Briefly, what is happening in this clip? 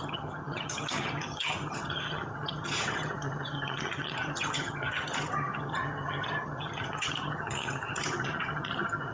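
Wet chewing and mouth sounds while eating rice, with irregular light clicks and scrapes of a metal spoon and fork against each other and a styrofoam food container, over a steady low hum.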